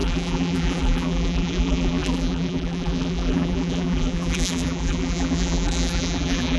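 Train running at a station: a steady low rumble, with a few faint clicks about four and a half seconds in and near the end.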